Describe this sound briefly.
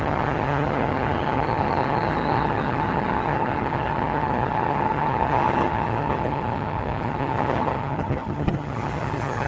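Mumbai local electric train running at speed.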